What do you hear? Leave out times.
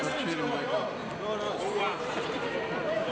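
Several people talking and calling out at once, voices overlapping.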